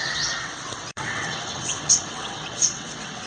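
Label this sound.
chick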